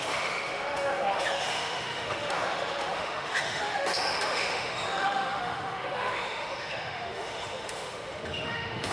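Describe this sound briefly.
Badminton play in a large hall: rackets hitting the shuttlecock with sharp, irregular cracks, over the chatter of players' voices.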